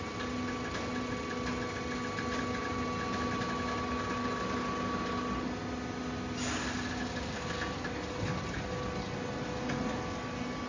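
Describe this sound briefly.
Hydraulic horizontal baler running: a steady hum from its electric motor and hydraulic pump.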